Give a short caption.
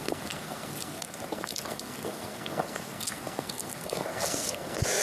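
A person chewing and biting into spicy stewed wild-bird meat (rica-rica of koak and ruak-ruak), with many irregular short clicks and smacks and a few noisier crunching spells.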